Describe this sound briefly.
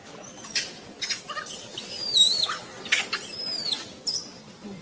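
Short, high-pitched animal chirps and whistles that glide up and down, several in quick succession, with scattered clicks and rustles.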